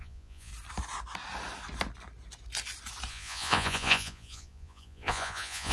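Thick, slightly glossy map pages of a Bible being turned and handled by hand: a run of soft, irregular paper rustles.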